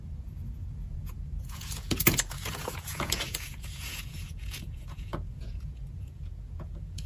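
A sheet of paper rustling and crinkling as it is handled and lifted off the journal page, with a sharp tap about two seconds in.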